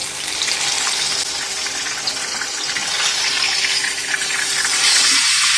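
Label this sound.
frying fish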